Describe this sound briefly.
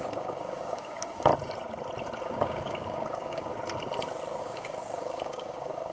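Underwater scuba breathing.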